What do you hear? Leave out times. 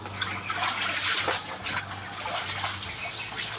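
Clothes being washed by hand in a basin of soapy water, with irregular splashing and sloshing as garments are lifted, wrung and plunged.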